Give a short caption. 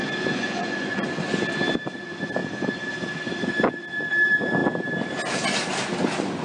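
Loaded coal train's hopper cars rolling past, with a steady high-pitched wheel squeal and a run of clacking and knocking from the wheels.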